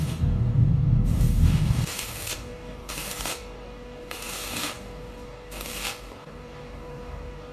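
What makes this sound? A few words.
arc welder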